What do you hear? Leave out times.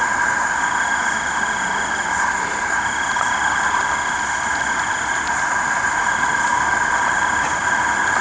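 Night chorus of calling insects and frogs.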